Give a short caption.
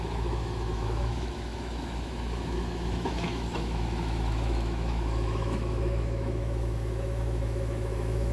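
Heavy diesel engine running steadily at a low, even speed.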